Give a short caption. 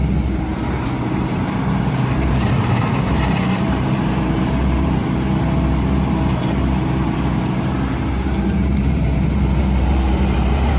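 Takeuchi TB257FR compact excavator's diesel engine running steadily as it works its hydraulics.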